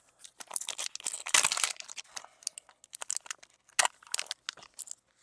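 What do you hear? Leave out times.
Foil trading-card pack being torn open and crinkled by hand, with scattered crackles and small clicks.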